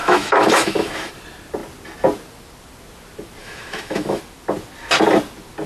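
Wooden plank being handled on the ground: a sharp knock, then a few more knocks, then short scraping and rubbing sounds of wood being moved about.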